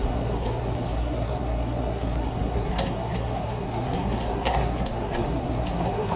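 A steady low hum with several steady tones, joined about halfway through by light clicks and knocks as the bicycle carrying the camera is moved and turned.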